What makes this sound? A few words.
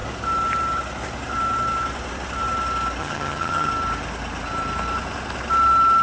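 backup alarm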